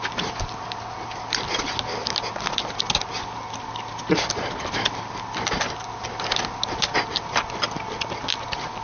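Small, irregular plastic clicks and light rattling as 3D-printed cable chain links and wires are handled and clipped together, with one louder click about four seconds in.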